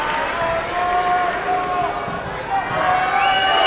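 Crowd noise in a basketball arena during a break between free throws, with a steady murmur of voices and a basketball bounced on the hardwood court.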